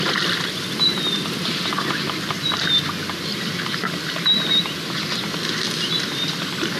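Natural outdoor ambience: a bird repeats a short, high chirp about every second and a half, over scattered faint ticks and crackles and a low, steady background rumble.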